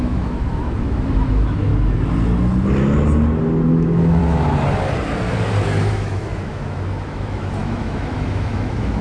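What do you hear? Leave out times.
Supercar engines accelerating past in street traffic, their pitch rising and falling.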